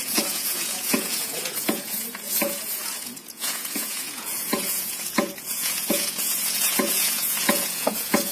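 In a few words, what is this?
broom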